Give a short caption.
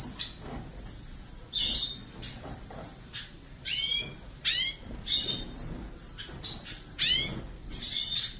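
Cage birds chirping and calling.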